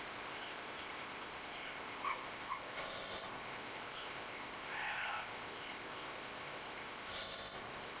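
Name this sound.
magpie robin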